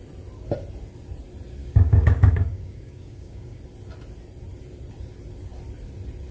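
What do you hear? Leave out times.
A metal food can knocked and scraped with a silicone spatula against a stainless steel saucepan as its thick contents are worked out; three short bursts of rapid knocking, with a few single clicks between them.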